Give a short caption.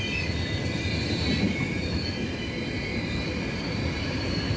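Electric locomotive-hauled train of ÖBB passenger coaches rolling slowly past, with the wheels rumbling over the track.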